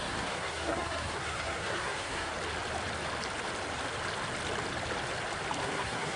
Cedar Creek Park, Parkway Boulevard, Allentown, PA, USA - Stream
A flowing stream through a park just outside of campus. This stream is a great place to sit and reflect, and this sound bite hopefully carries that calming atmosphere to you.